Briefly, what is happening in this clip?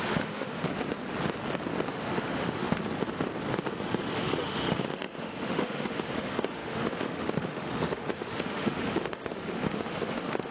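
Fireworks and firecrackers going off all at once across a city, countless pops and bangs overlapping into a continuous crackle with no pause.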